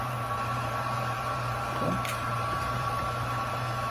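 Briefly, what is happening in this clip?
Small electric heat gun running steadily, a low hum with a faint high whine, used to soften the toy's plastic so parts can be worked loose. A couple of light clicks from plastic parts being handled.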